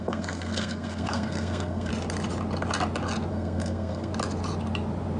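Small plastic items and their packaging being handled on a table: a few scattered light clicks and rustles over a steady low hum.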